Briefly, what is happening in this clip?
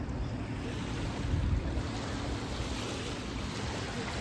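Harbor ambience: a low wind rumble on the microphone and a faint steady hum.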